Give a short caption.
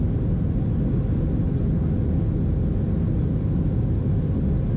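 Cabin noise of a Boeing 737-800 climbing after takeoff, heard at a window seat over the wing.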